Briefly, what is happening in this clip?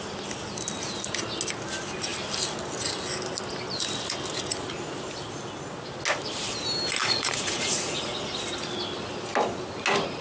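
Light metal clicks and scrapes of pliers working a retaining clip off a steel pivot pin on an excavator's hydraulic cylinder mount.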